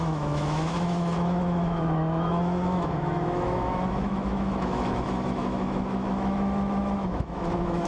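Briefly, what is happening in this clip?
Ford Fiesta rally car's engine at high revs, heard from inside the car, holding a steady pitch with short drops and wavers as the driver shifts and lifts for corners.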